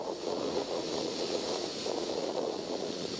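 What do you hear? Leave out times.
Wind buffeting the microphone over ocean surf and blowhole spray on a rocky shore, a loud steady rush.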